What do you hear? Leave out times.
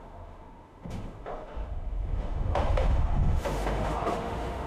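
Toyohashi Railway 3200-type streetcar running on its rails.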